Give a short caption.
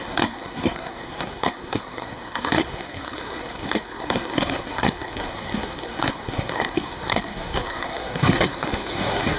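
Horse's hoofbeats on asphalt road in a steady, regular rhythm of sharp clops as a ridden gaited mare moves along in her natural gait.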